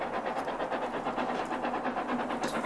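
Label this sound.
steam locomotive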